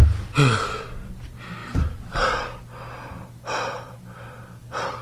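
A man breathing hard as he does push-ups, with four or five loud gasping breaths a second or two apart. A low thump near the start and another about two seconds in.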